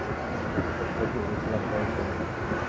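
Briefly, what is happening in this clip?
Crowd chatter: many voices talking at once in a large audience, with no single voice standing out.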